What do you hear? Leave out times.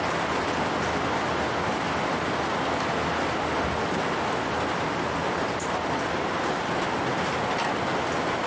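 Steady, even hiss, with a few faint light clicks scattered through it.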